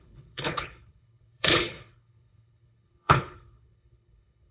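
Tarot cards being handled and set down on a table: three short, sharp slaps, the loudest about three seconds in.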